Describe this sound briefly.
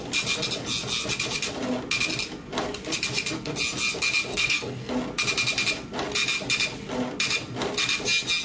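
Star SP747 dot-matrix impact receipt printer printing: a rapid buzzing rattle of the print head striking the paper, in passes separated by short pauses.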